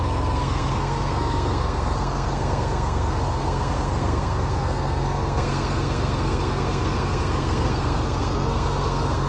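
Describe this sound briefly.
Riding lawn mower's small engine running steadily as the mower is driven, with a steady whine through it.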